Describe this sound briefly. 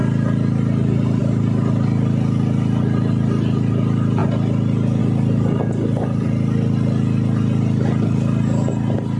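An engine on the fishing boat running steadily, a constant low drone.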